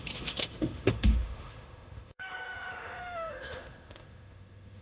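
A rooster crowing once: one drawn-out call that holds its pitch and then drops off at the end. Before it come a few sharp clicks and knocks of handling noise.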